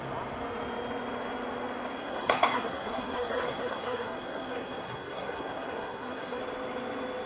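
Tatra timber truck running with its hydraulic loader crane working: a steady mechanical whine from about half a second in until near the end, with a few sharp knocks about two and a half seconds in, the loudest moment.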